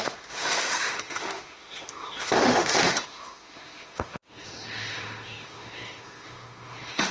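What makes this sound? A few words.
cardboard box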